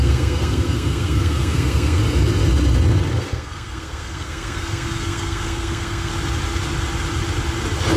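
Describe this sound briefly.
Small centrifugal blower fan running at full speed: a steady rushing of air with a whine of several steady tones. Its outlet is held against a sealed airflow test chamber to build static pressure.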